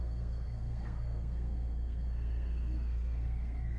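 Steady low hum of a stationary electric commuter train's onboard equipment, heard from inside the car while it stands at the platform. A faint thin tone slides down in pitch from about two seconds in.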